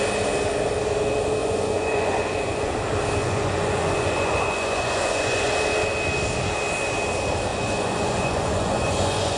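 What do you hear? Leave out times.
Boeing 737 MAX 8 jet with CFM LEAP-1B turbofans taxiing: a steady jet engine whine with a hiss and a few held tones.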